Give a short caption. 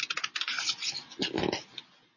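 Pages of a hardcover picture book being flipped and handled: paper rustling and flapping, in two spells.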